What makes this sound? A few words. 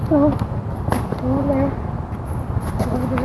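child voice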